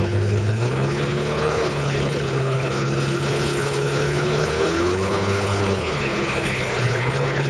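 2008 Polaris RZR side-by-side's twin-cylinder engine running under way on a dirt trail. Its pitch climbs about a second in, holds steady, rises again about five seconds in and drops back down about a second later.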